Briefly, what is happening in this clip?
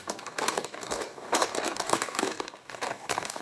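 Plastic crispy-seaweed snack bag being pulled open by hand, crinkling with many small irregular crackles.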